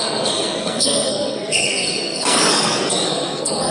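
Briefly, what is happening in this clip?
Badminton rackets striking a shuttlecock in a fast doubles rally.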